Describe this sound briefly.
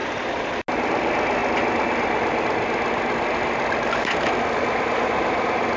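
John Deere 4020 tractor engine running steadily at low revs.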